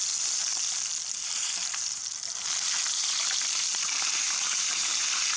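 Whole quail deep-frying in hot oil: a steady sizzle with scattered pops and crackles while it is turned with a fork.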